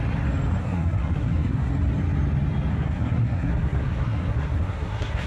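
Steady low rumble with no words, with a faint click right at the start and another near the end.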